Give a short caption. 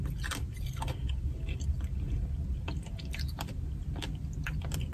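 A person chewing a mouthful of peppermint Blizzard ice cream with candy cane pieces and chocolate chunks: a string of irregular crunches and mouth clicks.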